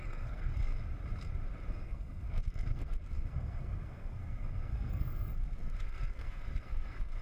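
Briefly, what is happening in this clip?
Downhill mountain bike rolling fast over a dirt trail: steady wind rumble on the microphone with tyre noise underneath, and a few sharp knocks as the bike hits bumps.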